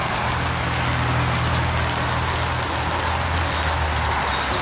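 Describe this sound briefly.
Steady rain falling, with scattered sharp drop ticks.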